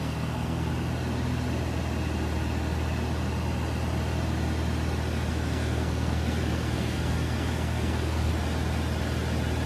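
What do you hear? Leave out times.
Van's RV-10 light aircraft's piston engine and propeller running steadily in cruise, a loud, even low drone heard inside the cabin.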